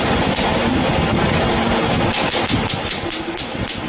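Spark plugs in a water spark plug test circuit snapping as sparks jump their gaps. There are two sharp snaps in the first second, then a quick run of about six a second in the second half, over a steady background hiss.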